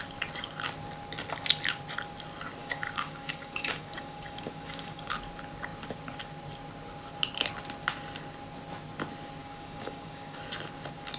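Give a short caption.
Close-miked biting and chewing of hard-coated ice cream bars: the shells crack and crunch in irregular sharp clicks between softer mouth sounds. A faint steady electrical hum runs underneath.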